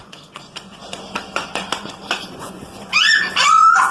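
Light, regular taps of hands pressing cardboard floor-puzzle pieces against a tiled floor, about three a second. About three seconds in, a louder, high-pitched rising squeal.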